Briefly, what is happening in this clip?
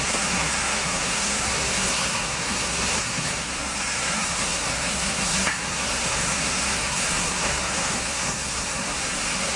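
Steady, loud machinery drone of a railway foundation-setting (drilling) train's rig and power pack at work setting a steel mast-foundation pile, a low hum under an even roar.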